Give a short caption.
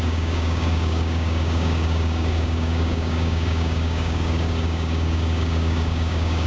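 Cessna 150's four-cylinder Continental O-200 engine and propeller in cruise flight, heard from inside the cabin as a steady, even drone with a deep hum and no change in pitch.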